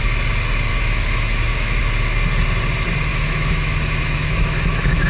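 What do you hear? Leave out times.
Steady drone of a light aircraft's piston engine and propeller, heard inside the cabin in flight.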